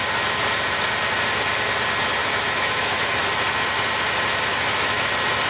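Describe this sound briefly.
Small-block Chevy V8 idling under an Edelbrock four-barrel carburetor while its idle screws are turned.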